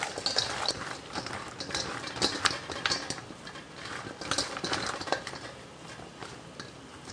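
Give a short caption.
Fried chicken pieces being tossed in sticky glaze in a stainless steel mixing bowl with a silicone spatula.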